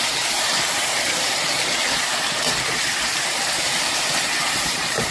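Raw chicken pieces sizzling in hot oil in a pan while being stirred with a wooden spatula: a steady hiss, with two sharp clicks, one about two and a half seconds in and a fainter one near the end.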